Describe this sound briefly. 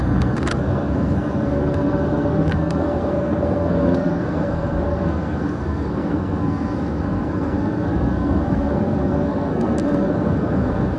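Car cabin noise while driving: a steady mix of engine and tyre-on-road noise. A few faint sharp ticks come now and then.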